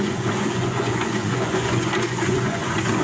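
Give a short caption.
Plastic salad spinner whirring as it is spun by hand, with a light rattle, flinging the water off washed salad greens to dry them.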